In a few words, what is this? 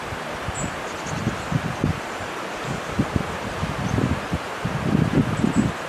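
wind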